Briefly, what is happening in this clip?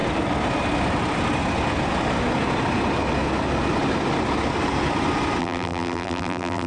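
Mack tandem-axle dump truck's diesel engine idling steadily.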